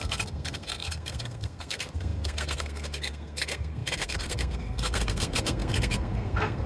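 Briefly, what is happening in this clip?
Small steel trowel scraping and carving out a sand-and-cement stove lining: a run of irregular gritty scrapes, some short, some drawn out.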